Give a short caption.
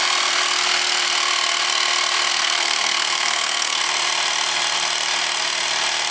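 Corded reciprocating saw running steadily, its blade cutting through the cast metal housing of an ATV front differential, with a steady motor whine under the rasp of the cut.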